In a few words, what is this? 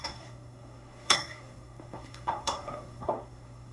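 whisk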